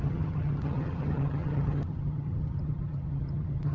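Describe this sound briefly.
Hyundai Solaris taxi driving on city roads, heard from inside the car: a steady low road and engine rumble.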